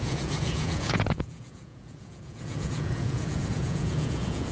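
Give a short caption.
A knife blade scraping and stirring grated coconut against a stainless-steel bowl, a repeated rubbing, over a steady low rumble.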